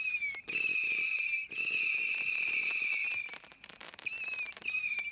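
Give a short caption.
Zeus Fireworks Megatronix cake firing rapid whistling tails: shrill whistles with a wavering pitch, fired in quick bursts one after another, with a few pops among them.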